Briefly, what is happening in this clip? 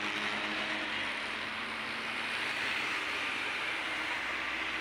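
Road traffic passing close by: engines of buses, trucks, minibuses and motorcycles over steady tyre noise, swelling and fading as vehicles go past.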